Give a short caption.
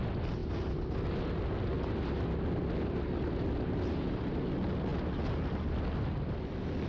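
Motorcycle engine heard from the bike's onboard camera, pulling through the gears.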